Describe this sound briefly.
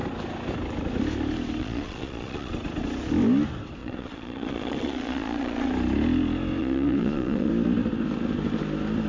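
KTM enduro motorcycle engine riding off-road, the revs rising and falling with short bursts of throttle.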